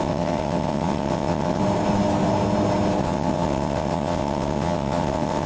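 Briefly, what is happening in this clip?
A boat's machinery running with a steady hum, several held tones over an even hiss.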